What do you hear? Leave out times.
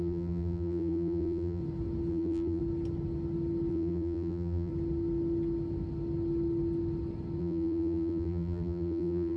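Steady hum inside a parked airliner's cabin at the stand.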